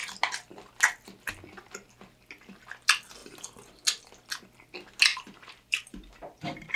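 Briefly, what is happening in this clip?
Close-miked chewing of a broth-soaked pork cutlet (tonkatsu): a long run of wet bites and mouth clicks.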